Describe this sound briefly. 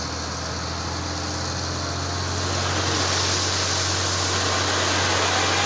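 Heavy diesel engine running steadily at a low pitch.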